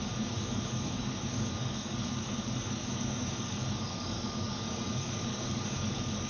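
Hot air rework station blowing on a flux-covered chip to melt its solder for removal: a steady hiss of air over a low fan hum, the hiss briefly brighter about three and a half seconds in.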